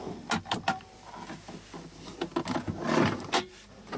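Plastic storage drawers in a truck cab's front console being slid open and shut, with three quick sharp clicks about half a second in and a rustling slide followed by another click a little past three seconds.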